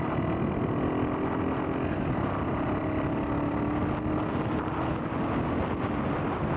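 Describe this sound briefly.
X18 super pocket bike's small two-stroke engine running under way, its pitch rising and falling as the throttle opens and eases off, with wind noise on the helmet-mounted microphone.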